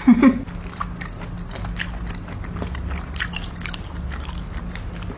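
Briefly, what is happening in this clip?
Close-miked mouth sounds of someone biting and chewing juicy tropical fruit flesh, with many small wet clicks and smacks.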